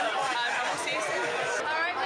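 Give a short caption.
Speech and crowd chatter: several voices talking at once.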